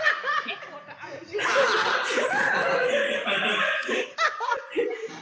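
Two young men laughing hard, loudest and most sustained from about one and a half seconds in until past the middle, with bits of voice mixed in.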